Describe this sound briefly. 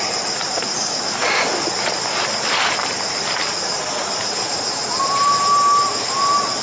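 Steady, high-pitched drone of a forest insect chorus.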